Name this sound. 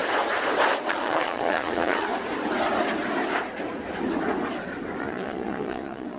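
jet aircraft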